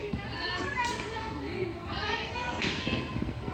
Soundscapes > Urban
Dutch girls hockey training with male coach evening HZA
Dutch hockey girls being trained by a male coach. Recorded in the evening with an iPhone 16 in stereo.